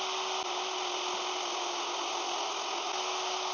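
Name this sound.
magnetic drill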